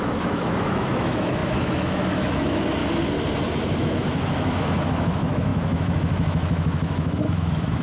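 Tour coach and other vehicles driving past close by, engines running loudly with a throbbing low note. The sound drops sharply about eight seconds in to quieter, steadier road noise.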